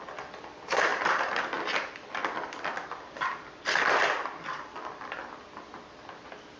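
Small plastic ball rolling and rattling around a plastic figure-eight cat track toy as kittens bat at it, with two louder rattling spells, about half a second in and again about three and a half seconds in, and lighter clicks between.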